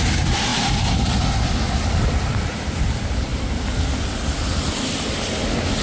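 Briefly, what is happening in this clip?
Heavy rain falling, with vehicles passing on the wet street.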